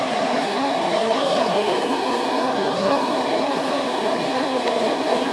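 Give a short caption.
60cc MTC inline twin-cylinder model engine running steadily on a test bench.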